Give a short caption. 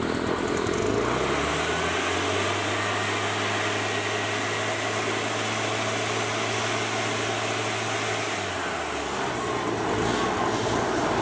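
Gasoline leaf blower engine running and blasting air into open desktop computer cases.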